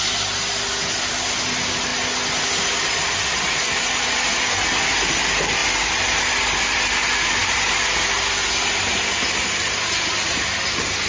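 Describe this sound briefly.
Steady mechanical hum and hiss of an automatic plastic vial filling and capping line running, with its vibratory bowl feeders for caps and plastic parts, and a few faint ticks of parts.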